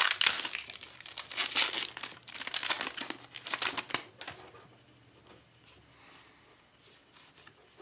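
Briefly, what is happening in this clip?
Foil trading-card booster-pack wrappers crinkling and tearing as packs are handled and opened, in several bursts with quiet gaps between.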